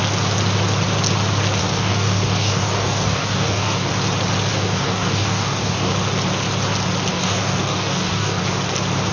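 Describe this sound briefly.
Gentle steady rain falling, an even patter.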